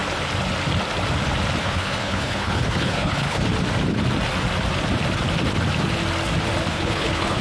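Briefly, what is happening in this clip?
A shallow rocky creek rushing steadily while a Toyota Tacoma pickup drives through it at low speed, its engine running under the water noise.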